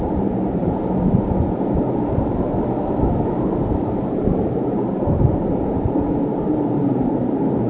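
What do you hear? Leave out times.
Steady low rumbling background noise.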